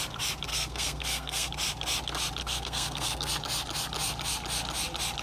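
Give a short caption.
Trigger spray bottle pumped quickly and repeatedly, misting peroxide carpet treatment onto a carpeted car floor mat.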